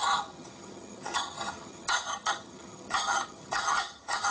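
Kitchen knife slicing garlic cloves on a wooden cutting board: about eight sharp knocks as the blade strikes the board, irregularly spaced.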